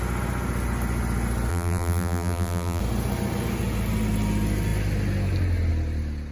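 A 1983 Alfa Romeo Spider's twin-cam four-cylinder engine running at low revs as the car drives slowly past, the note rising a little near the end before fading quickly as the car moves away.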